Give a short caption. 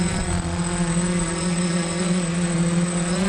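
DJI F550 hexacopter's six electric motors and propellers humming steadily, heard from on board, the pitch wavering as it manoeuvres.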